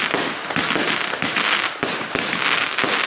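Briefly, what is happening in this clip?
Heron firework cake firing shot after shot.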